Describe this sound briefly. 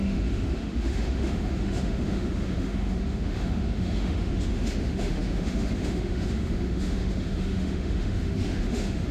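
Covered hopper cars of a freight train rolling past, steel wheels on the rails giving a steady rumble with scattered clicks and clacks.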